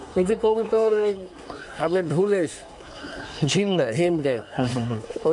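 Domestic pigeons cooing: several drawn-out coos, each rising and falling in pitch.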